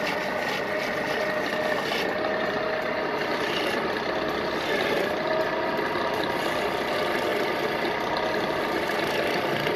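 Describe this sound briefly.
A custom-built wood lathe running steadily with a continuous whine while a hand-held chisel scrapes and cuts into a spinning wooden bed leg.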